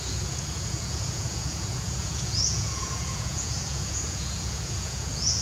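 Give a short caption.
Outdoor insect drone, steady and high.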